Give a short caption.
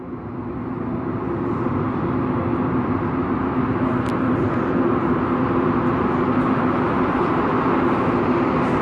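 Montreal Metro Azur (MPM-10) rubber-tyred train entering the station, a loud steady rumble of its running gear. Its motor whine falls in pitch as the train brakes to a stop.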